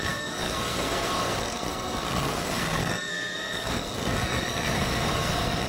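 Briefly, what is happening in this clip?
Ultra Micro Icon A5 RC plane's electric motor and propeller whining in flight, heard from on board over rushing wind. The pitch wavers a little up and down with the throttle, and the sound briefly dips out a few times.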